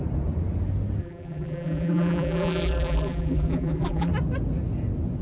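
A car accelerating past, its engine note rising for about two seconds and loudest as it goes by, over a steady low rumble.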